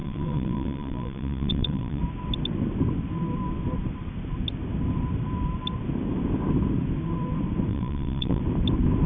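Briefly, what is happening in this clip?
Low, steady rumble of air buffeting the microphone of a high-altitude balloon's onboard camera in flight, with a faint thin tone that comes and goes and a scattering of faint ticks.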